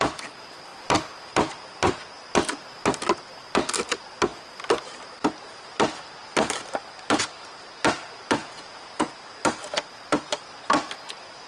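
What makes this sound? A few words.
chopping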